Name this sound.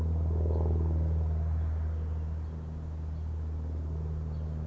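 machine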